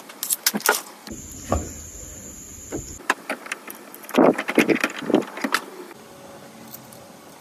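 Small plastic clicks and knocks of a Canon iP2770 ink cartridge being handled and unclipped from the printer's carriage: a few scattered clicks about half a second in, then a denser, louder run of clicks and knocks about four and a half seconds in.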